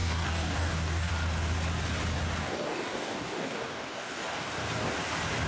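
Rough, choppy sea rushing and splashing around the boats, with wind buffeting the microphone. Under it a steady low boat engine hum that drops away about halfway through and returns faintly near the end.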